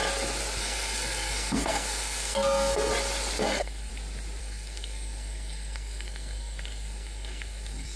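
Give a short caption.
Chopped onions and whole spices frying in hot oil in a metal pot, sizzling while a metal spoon stirs and scrapes against the pot.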